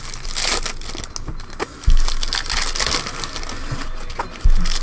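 Foil trading-card pack wrappers crinkling and tearing as packs are opened by hand, with two dull thumps, about two seconds in and near the end.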